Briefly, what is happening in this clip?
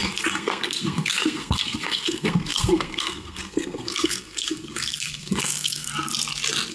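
Several people eating honey-glazed fried chicken.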